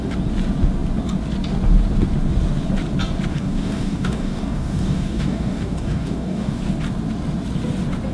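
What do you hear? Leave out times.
Fluffy slime being kneaded and folded by hand, with soft squishing and faint crackling ticks over a steady low hum.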